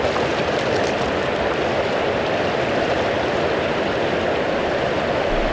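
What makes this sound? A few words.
river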